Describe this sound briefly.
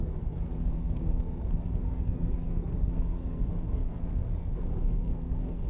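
Yamaha Tracer 9 GT's three-cylinder engine running at a steady cruise, holding one even pitch, under low rumbling wind and road noise.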